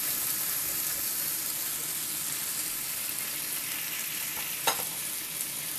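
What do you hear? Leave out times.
Marinated chicken legs sizzling steadily in a hot, oiled grill pan while they are turned over with tongs.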